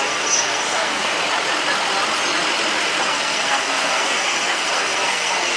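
Steady city street traffic noise with voices in the background; the sound cuts out sharply for a moment just before the end.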